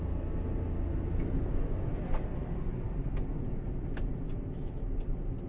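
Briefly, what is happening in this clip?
Car driving along a town road.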